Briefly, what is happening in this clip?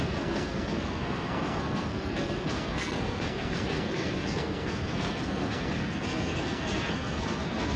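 Norfolk Southern freight train's cars rolling past below: a steady rumble of steel wheels on rail, with rapid clicking as the wheels cross rail joints.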